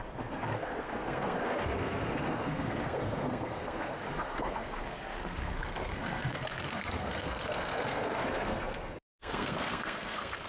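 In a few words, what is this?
sea waves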